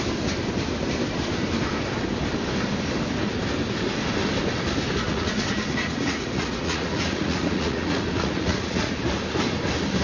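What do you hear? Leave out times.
Freight train of tank cars rolling past close by: a steady rumble with the wheels clicking over the rail joints.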